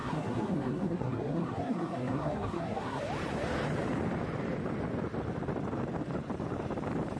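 Wind rushing over the microphone and road noise from riding along a road, with a siren yelping in quick rising-and-falling sweeps over the first half, fading out about halfway through.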